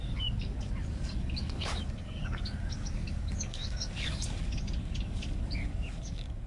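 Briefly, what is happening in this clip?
Small birds chirping in many short, scattered calls over a steady low wind rumble on the microphone.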